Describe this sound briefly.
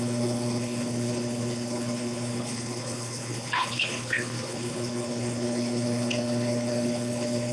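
Electric pottery wheel running with a steady motor hum while wet clay is recentered on it, hands and a sponge swishing against the spinning clay.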